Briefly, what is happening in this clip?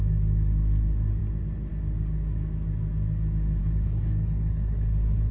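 Cabin noise of a Boeing 787-10 rolling slowly on the ground, heard at a window seat over the wing: a steady low rumble with a faint steady hum.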